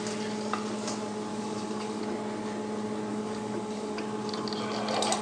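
Keurig K-Supreme coffee maker brewing: a steady machine hum with a few faint clicks, and near the end a hiss and sputter building as hot coffee starts to flow into the mug. The machine is running normally again after its tripped thermal switch was reset.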